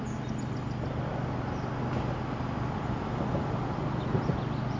Black River, South Haven, Michigan, USA - Blue Star Highway
Ambient recording from packraft while floating the Black River approaching Blue Star Highway Bridge.
Michigan, United States, 20 July 2021, ~12:00